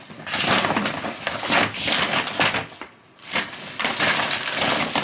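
Loud, crisp crunching of firm food, in two stretches with a short break about three seconds in.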